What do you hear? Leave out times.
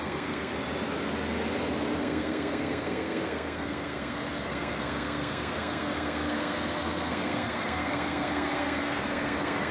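Diesel engines of Kenworth T800 tanker tractor-trailers working uphill as the trucks pass one after another, with a steady engine drone and road noise.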